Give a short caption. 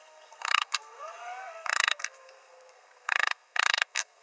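Small screws and 3D-printed plastic parts being handled and fitted together by hand.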